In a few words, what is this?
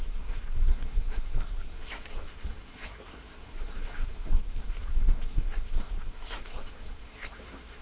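water lapping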